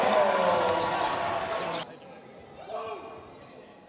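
Indoor basketball game sound: a ball bouncing on the court with voices in a large hall, loud for about two seconds, then cut off suddenly to a quieter stretch of court sound.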